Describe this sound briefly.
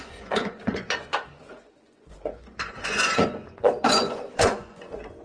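Metallic clanks, knocks and rattles from the steel bar and fittings of a hydraulic expansion tool being handled as its pump is released.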